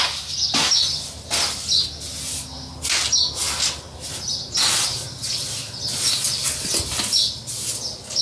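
Mason's trowel scraping and slapping through wet cement-and-sand mortar on a sheet of cardboard, in a series of short, irregular scrapes and knocks.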